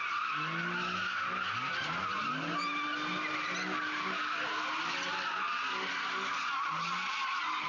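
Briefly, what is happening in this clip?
A car spinning donuts: its tyres screech without a break while the engine revs rise and fall again and again.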